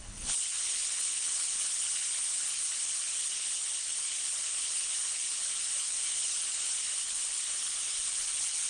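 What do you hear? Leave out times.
Aluminium stovetop pressure cooker whistling.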